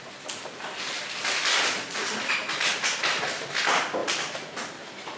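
A paintbrush scrubbing oil paint across a stretched canvas: a run of scratchy strokes starting about half a second in, heaviest in the middle, dying away near the end.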